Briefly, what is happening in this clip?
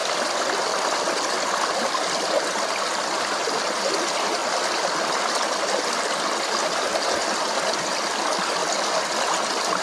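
Babbling stream: water running steadily with a continuous splashing rush, dotted with small droplet ticks.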